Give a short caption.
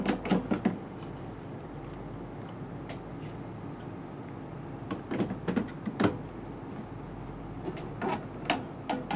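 Sharp plastic clicks, snaps and knocks in scattered clusters as an HP Officejet Pro 8100's printhead is handled and seated in the carriage and its ink cartridges are pressed into place.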